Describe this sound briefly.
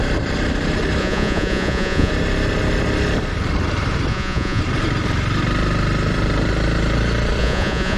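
Honda CRF300L Rally's single-cylinder four-stroke engine running while the bike rides a gravel road, its pitch rising and falling with the throttle.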